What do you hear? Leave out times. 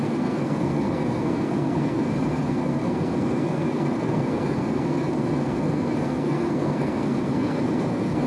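Steady cabin roar of a Boeing 767-300ER in flight, the engines and airflow blending into one even rushing noise.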